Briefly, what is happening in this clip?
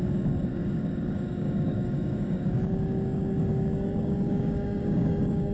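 Electric motor and propeller of an RC flying wing, heard from its onboard camera: a steady whine under heavy wind rush.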